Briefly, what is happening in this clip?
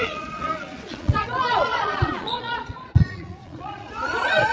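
Women footballers and spectators shouting and calling over one another during a goalmouth scramble.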